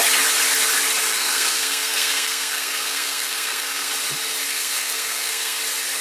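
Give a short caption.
Pieces of fatty armadillo meat sizzling as they fry in a pan.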